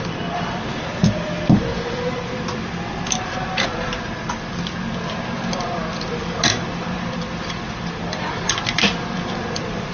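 Small tools and parts of an opened smartphone clicking and tapping against its metal frame and plastic during reassembly: a handful of sharp clicks, the loudest about one and a half seconds in and a quick pair near the end, over a faint steady low hum.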